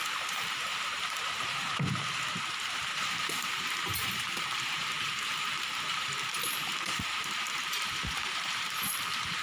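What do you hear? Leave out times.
Heavy rain hissing steadily, with scattered sharp knocks from oil palm fruit bunches being handled and thrown during hand loading of a truck.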